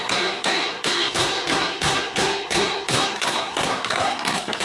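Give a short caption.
A VR headset and a laptop being bashed together, with the laptop lid slammed down on the headset again and again.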